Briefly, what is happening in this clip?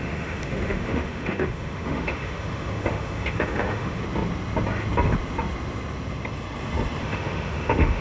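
Underwater, a Dungeness crab's legs and claws clicking and tapping irregularly on the wire mesh floor of a crab pot, in small clusters over a steady hiss, heard through a waterproof camera housing.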